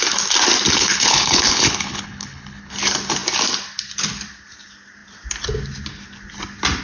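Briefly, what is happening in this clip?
Foil trading-card pack wrappers crinkling and tearing open, in long rustling bursts.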